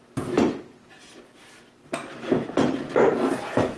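Wooden knocks and clatter as a wooden jig table with a cherry fence is handled and knocked against a workbench: one knock about half a second in, then a quick run of several knocks in the second half.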